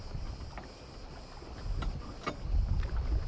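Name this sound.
car boot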